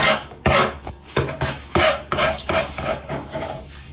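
Kitchen knife chopping hard-boiled egg on a wooden cutting board: about nine or ten uneven strokes, the first ones loudest.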